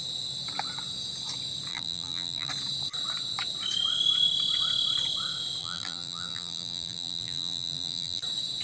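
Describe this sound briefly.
Steady chorus of forest insects, crickets, a high unbroken drone.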